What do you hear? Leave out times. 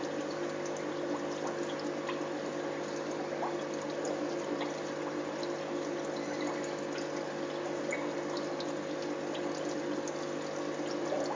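Aquarium water running and trickling steadily, with a steady low hum underneath.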